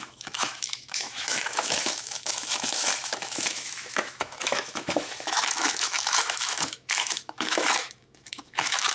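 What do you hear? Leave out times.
Plastic and foil wrapping of a sealed box of hockey cards and its packs being torn open and crinkled by hand. It comes in irregular bursts of crackling, with a few brief pauses.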